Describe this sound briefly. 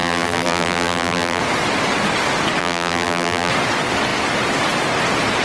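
Heavy tropical downpour, absolutely flogging down: a loud, steady, even hiss of rain falling on wet concrete and roofs.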